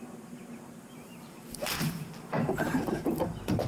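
A five iron striking a Vice Pro Soft golf ball off a hitting mat: one sharp crack a little under two seconds in. It is followed at once by a louder knock and a few more thuds over the next second.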